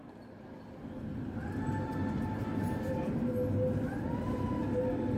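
Two-car Tatra T3 tram passing close by on street track. A rolling rumble grows loud about a second in, under a whine that steps up in pitch near the end.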